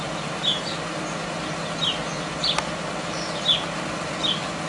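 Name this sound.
car engine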